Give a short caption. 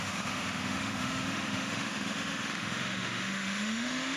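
Monster truck's engine running as it drives around the arena, steady for most of the time.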